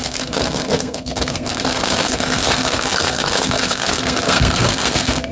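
Clear plastic packaging bag crinkling as it is handled, with a dense crackle that stops abruptly near the end.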